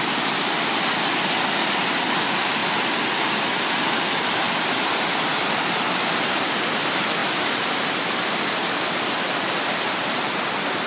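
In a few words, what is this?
waterfall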